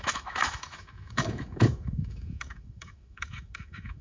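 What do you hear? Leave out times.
Small metal clicks and clinks of hardware as a plastic wheel is fitted onto a kayak cart's metal axle and a pin is worked in at the hub.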